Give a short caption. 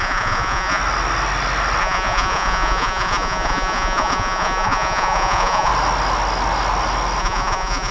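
Insects trilling steadily outdoors, a high-pitched, evenly pulsing chirr.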